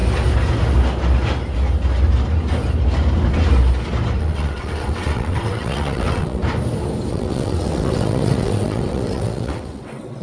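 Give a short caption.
1948 electric mine locomotive and its car running along the mine track: a steady, loud rumble with the clatter of steel wheels over the rails.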